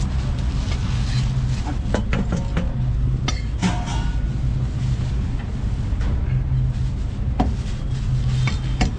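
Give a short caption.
A cleaver chopping vegetables on a thick wooden chopping block.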